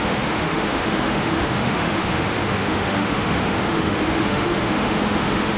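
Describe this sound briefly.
Twin-engine widebody jet airliner on final approach, gear down.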